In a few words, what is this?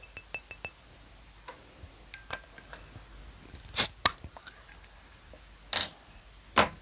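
glass bottle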